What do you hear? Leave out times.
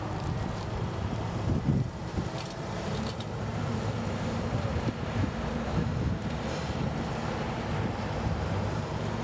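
Liebherr R 926 crawler excavator running, its diesel engine and hydraulics working under load.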